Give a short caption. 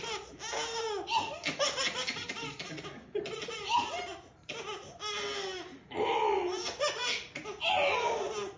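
A baby laughing in repeated short bursts, with a woman laughing along.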